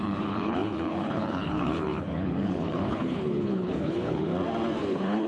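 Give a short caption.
Several motocross bikes racing, their engines revving hard and dropping off again and again, with more than one engine heard at once. The pitch climbs and falls over and over as the riders work the throttle through jumps and corners.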